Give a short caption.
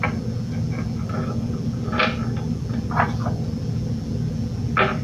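Dry herbs being crumbled between the palms over a raw chicken: a few short crackling rustles.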